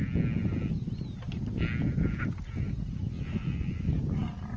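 Newborn Cape buffalo calf bellowing in distress, about four wavering high calls in a row, while spotted hyenas bite at it. A steady low rumble runs underneath.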